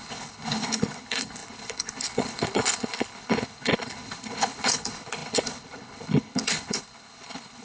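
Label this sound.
tools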